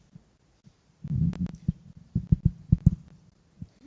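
Muffled low thumps with a few sharp clicks, about eight in two seconds starting a second in: handling noise and footfalls picked up by a handheld microphone carried by someone walking across a stage.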